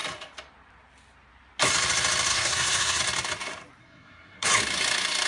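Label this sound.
jet ski engine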